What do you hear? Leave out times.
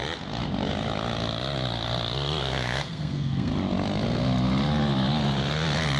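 Sport quad (ATV) engines racing on a dirt track, revving up and down as the riders accelerate and ease off through the corners.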